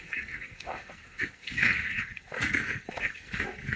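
Skis scraping and carving on groomed snow during turns: a hissing scrape that swells into about four irregular loud bursts, the loudest about two seconds in.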